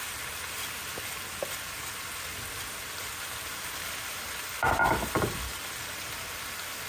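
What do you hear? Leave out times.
Lamb shanks and onions sizzling in a pot, a faint steady hiss.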